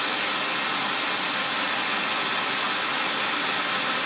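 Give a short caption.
Steady hiss of a MAPP-gas turbo torch flame playing on a copper pipe joint as it is heated and brazed with phosphor-copper rod.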